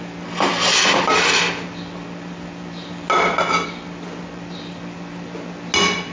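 A metal slotted spoon scraping rice in an aluminium cooking pot for about a second, then sharp ringing clinks of the spoon against the pot: two close together in the middle and one more near the end.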